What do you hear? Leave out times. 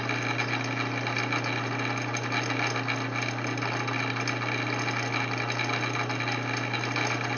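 Metal lathe running steadily while a twist drill in the tailstock bores into a spinning pot-metal carburetor part.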